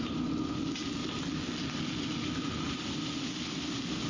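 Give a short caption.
A machine running with a loud, steady drone that holds unchanged throughout.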